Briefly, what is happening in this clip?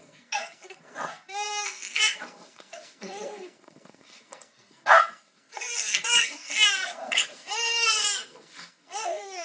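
A baby laughing hysterically in repeated bursts, with dog barks mixed in; the barking is what sets him off laughing.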